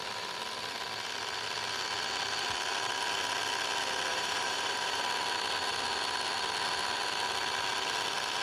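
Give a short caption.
RC model amphibious car's propeller motor running steadily with a whine, its stern propeller churning water.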